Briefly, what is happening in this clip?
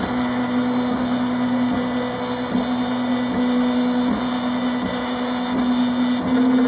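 RepRap Mendel 3D printer's stepper motors whining at a steady pitch as the print head runs long moves.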